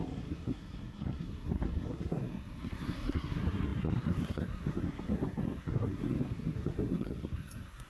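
Wind buffeting a phone's microphone: a loud, irregular low rumble.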